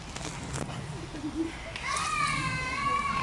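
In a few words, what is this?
child voice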